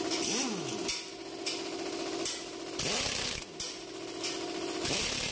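Power wrench running the stabilizer bar bushing bracket bolts in about five short bursts, each with a hiss and a pitch that sweeps as it spins up and down, over a steady hum.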